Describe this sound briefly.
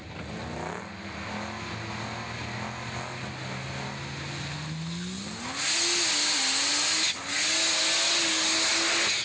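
Turbocharged four-litre straight-six of a Ford FPV Falcon FG F6 drag car revving up while the rear tyres spin and squeal in a burnout.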